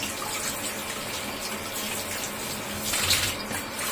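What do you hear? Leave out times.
Handheld shower head spraying water over a cat sitting in a basin of bathwater, a steady hiss.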